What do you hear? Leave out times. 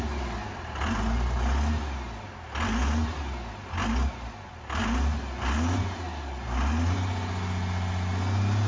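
Freshly built compound-turbocharged 12-valve Cummins inline-six diesel running just after a restart.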